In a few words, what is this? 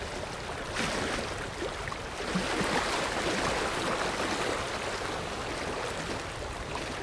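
rain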